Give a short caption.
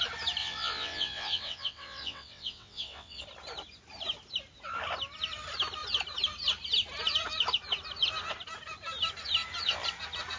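Gamefowl chickens clucking and calling, over a fast, high chirring.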